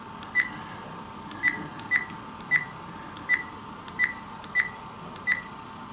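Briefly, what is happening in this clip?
Akaso EK7000 action camera's key-tone beeping as its menu arrow button is pressed repeatedly.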